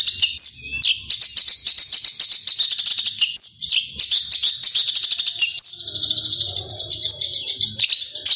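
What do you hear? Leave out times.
Cendet (long-tailed shrike) singing loudly in a rapid, unbroken stream of short, high chattering notes.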